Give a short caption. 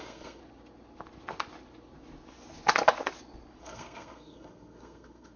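Paper flour bag rustling and crinkling as flour is poured from it into a glass measuring cup: a few soft rustles.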